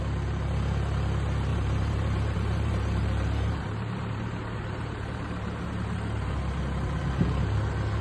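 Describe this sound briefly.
Terex TLB890PS backhoe loader's diesel engine running as the machine manoeuvres and works its front loader arm, the engine note shifting several times.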